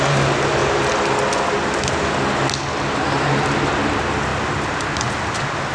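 Steady low hum of a running motor vehicle engine and urban traffic. A few sharp knocks from the basketball in play, the loudest about two and a half seconds in.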